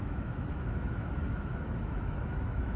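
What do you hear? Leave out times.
E7 series Hokuriku Shinkansen train running, heard inside the passenger cabin: a steady, even running noise with a faint steady high tone in it.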